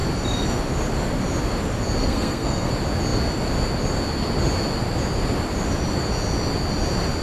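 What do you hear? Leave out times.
Night insects such as crickets chirping in several steady, high-pitched pulsing trills, over a constant low hiss.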